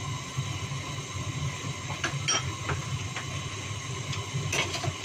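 A few light clicks of a metal utensil against a stainless steel cooking pot: one sharp click about halfway through and a quick cluster of two or three near the end, over a low steady hum.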